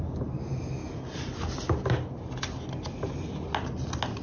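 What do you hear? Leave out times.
Hands handling a watch box's cardboard packaging and insert, with a silicone strap, on a wooden table.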